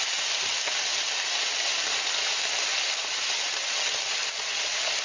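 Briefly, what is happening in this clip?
Pork and king oyster mushroom sizzling steadily on a hot, round Korean barbecue grill plate, a constant high hiss. A few faint knocks are heard here and there.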